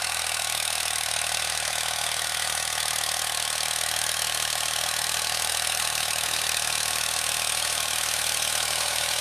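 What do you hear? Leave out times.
Mahindra Yuvo 575 DI tractor's four-cylinder diesel engine running steadily under load while it drives a rear-mounted rotary tiller through the soil.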